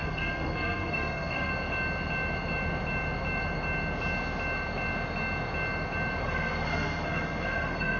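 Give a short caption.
Diesel freight locomotives approaching slowly.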